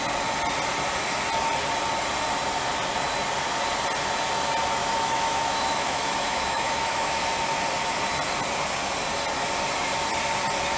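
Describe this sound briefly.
Spray tan machine's turbine blower running steadily, air and tanning solution hissing out of the handheld spray gun, with a steady high whine over the hiss.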